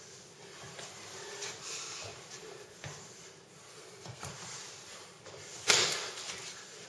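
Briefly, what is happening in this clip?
Irregular sharp slaps and knocks of forearms and hands striking and blocking in Wing Chun chi sao.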